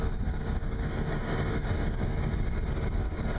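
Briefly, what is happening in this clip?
Force 25 two-stroke outboard motor running steadily at speed, driving an inflatable boat, with wind rumbling on the microphone.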